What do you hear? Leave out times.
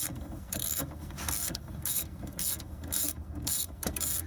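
Socket-wrench ratchet clicking in a run of short, repeated back-and-forth strokes as it loosens a 10 mm bolt.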